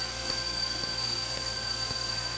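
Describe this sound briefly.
Steady static hiss and hum of a light aircraft's radio and headset audio feed.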